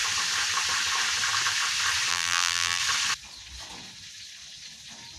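Frogs frying in hot oil in a metal pan: a steady sizzle that cuts off suddenly a little over three seconds in.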